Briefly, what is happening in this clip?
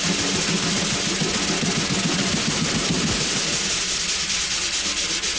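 A pair of wire brushes sweeping back and forth across a Remo snare drumhead in the 'windshield wiper' stroke.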